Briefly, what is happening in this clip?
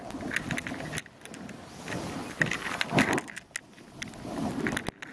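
Skis sliding and scraping over packed snow.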